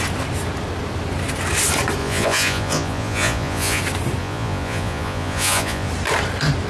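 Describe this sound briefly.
Stiff paper postcards being leafed through by hand, one card at a time.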